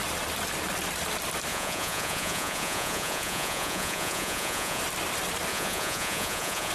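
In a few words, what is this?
rain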